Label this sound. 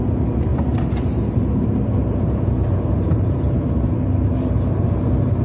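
truck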